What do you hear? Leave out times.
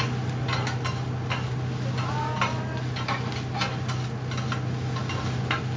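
Metal spatulas scraping and tapping on a steel flat-top griddle as fried rice is stir-fried and sizzles. It comes as a string of short sharp scrapes and clacks over a steady low hum.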